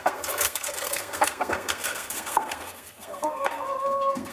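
Caged brown laying hens clucking, with frequent sharp taps and clicks as feed is tipped into their metal feeder trough. Near the end there is one drawn-out, steady call.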